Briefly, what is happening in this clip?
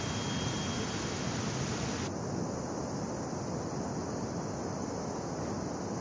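Steady outdoor ambient hiss with no distinct event.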